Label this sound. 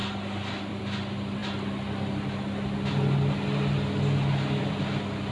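hum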